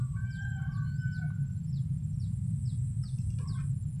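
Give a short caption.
Outdoor ambience.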